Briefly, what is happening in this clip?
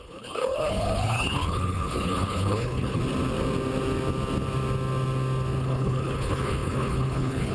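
A model plane's motor and propeller, heard from a camera mounted on the plane.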